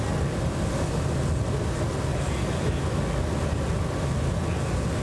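Steady low rushing noise of a glassworks' gas-fired glory hole and furnaces running, with no breaks or changes.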